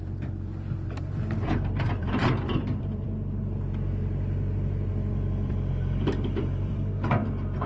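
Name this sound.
excavator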